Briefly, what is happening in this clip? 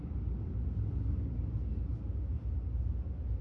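E231-series electric train running on the rails, heard from just behind the cab: a steady low rumble of wheels and running gear.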